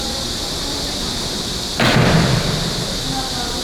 護國宮, Bade Dist., Taoyuan City - In the temple
In the temple, Cicadas, Birds
八德區, 桃園市, 臺灣, 5 July 2017